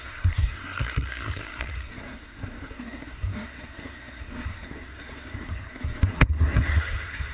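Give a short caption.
KTM 250 two-stroke motocross bike's engine heard from the rider's helmet, revving up and dropping back again and again as it is ridden, with knocks over the bumps.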